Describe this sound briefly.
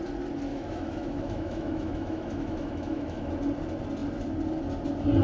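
Homemade waste-oil furnace burning, a steady rumbling roar.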